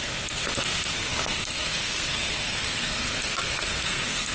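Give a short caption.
Pot of calf heart pieces boiling over a wood fire, stirred with a wooden spoon that knocks now and then against the pot.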